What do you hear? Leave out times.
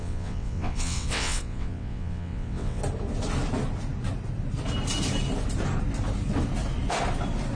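Plastic covers and doors of a Xerox WorkCentre 7500-series copier being opened and handled: a series of sharp clicks and knocks.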